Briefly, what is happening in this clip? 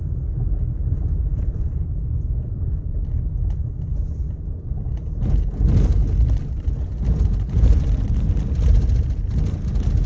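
A car driving on a gravel road.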